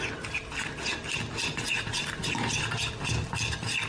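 A metal spoon stirring melted white chocolate and yogurt in a ceramic bowl, with a quick run of light scrapes and clinks against the bowl.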